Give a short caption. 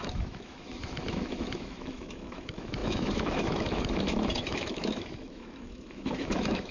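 Mountain bike riding down a dirt downhill trail: tyres rolling over ground and stones, with the bike rattling and knocking sharply over bumps as the noise swells and eases.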